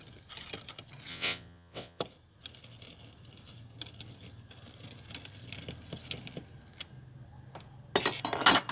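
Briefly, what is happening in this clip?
Metal engine parts and hand tools clinking, tapping and scraping as a greasy old motorcycle engine is dismantled.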